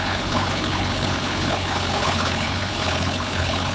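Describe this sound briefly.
Engine of a Vermeer compact utility machine running at a steady speed while its backhoe attachment digs.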